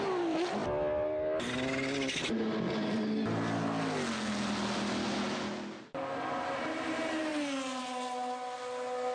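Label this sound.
race car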